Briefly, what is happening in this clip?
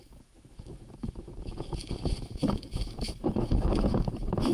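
Footsteps and rustling through leaf litter and undergrowth, with rubbing and bumping noise from the moving camera and a few sharp knocks.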